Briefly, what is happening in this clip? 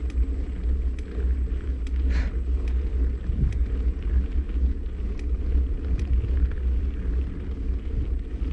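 Steady low rumble of wind buffeting and road vibration on a camera mounted on a moving bike, with faint ticks and rattles here and there.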